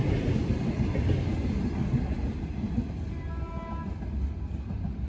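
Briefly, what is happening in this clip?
Freight train of hopper wagons rolling past, with a steady rumble and the wheels clattering over the rail joints, with a few brief high squeals.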